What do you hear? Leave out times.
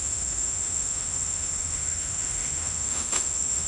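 Steady high-pitched insect drone with no break, over faint scattered rustles and clicks.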